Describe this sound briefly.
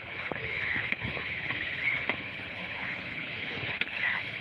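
A long knife chopping a white mattiyan fish on a wooden block: a few sharp, irregularly spaced knocks over a steady background hiss.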